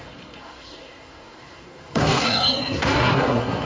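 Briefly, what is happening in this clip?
A door being burst open.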